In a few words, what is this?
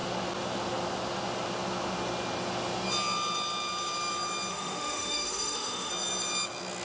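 power tool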